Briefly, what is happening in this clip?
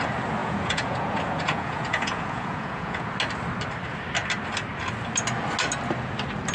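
Scattered sharp metallic clicks and clinks of mounting hardware being worked by hand on a truck's steel frame rail until the fastener catches, over a steady low background noise.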